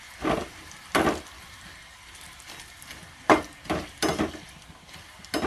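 Slotted metal spoon knocking and scraping against an aluminium kadai as crisp fried pappadam pieces are turned and scooped out of the oil: about seven separate knocks, spaced irregularly, with a cluster of them from about three and a half seconds in.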